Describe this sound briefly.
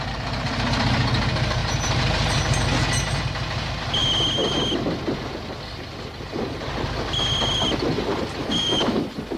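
A heavy truck's engine running outside.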